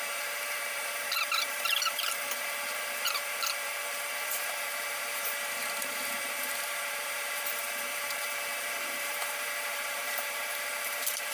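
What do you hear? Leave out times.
A steady hum made of several high tones, with a few scattered clicks and taps of hand tools and plastic panel fasteners as motorcycle bodywork is tightened and the light wiring is routed.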